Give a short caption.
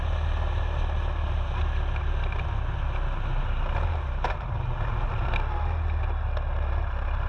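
Motorcycle engine running at road speed under heavy wind rumble on the microphone, its note slowly rising and falling with the throttle.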